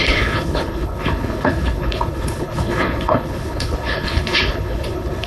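Near-quiet room with a few faint light clicks and taps from kittens pawing at a small object on a tile floor, the clearest about one and a half and three seconds in.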